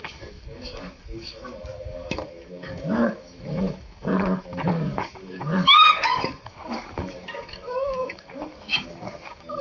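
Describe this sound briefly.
Five-week-old German Shepherd puppies playing rough, with many short growls and whines.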